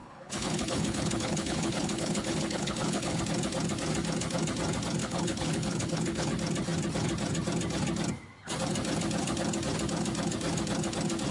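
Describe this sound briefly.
Automatic radial component inserter running, its head cutting, inserting and clinching LEDs into a traffic-signal circuit board in a rapid, even clatter over a steady low hum.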